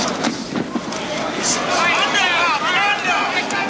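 Boxing arena crowd: a steady din of many spectators with overlapping shouts and yells rising through the second half. A few sharp knocks come within the first second.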